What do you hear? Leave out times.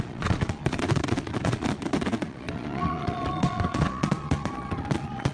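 Fireworks display in full barrage: a rapid, unbroken run of aerial shell bursts and crackle that merges into a dense rumble.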